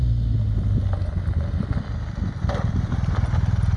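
BMW R 1250 GS's boxer twin engine running under load as the motorcycle is ridden along a gravel road, its throbbing growing stronger about halfway through, with some crunching from the tyres on gravel.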